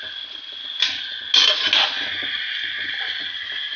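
A plastic slotted spatula knocks against the pan three times as chicken pieces are turned, over a steady hiss of the chicken cooking in its own marinade without added water.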